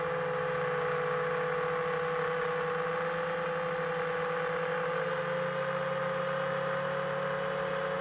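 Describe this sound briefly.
Homebuilt FPV quadcopter's T-Motor Velox 2306 2400 kV brushless motors and propellers whining steadily in flight. The pitch wavers as the throttle changes.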